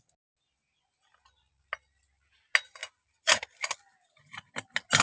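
A metal tool clinking and knocking against burnt motor armatures and embers in a clay stove: a string of sharp, irregular clicks and taps starting about two seconds in, coming thicker toward the end.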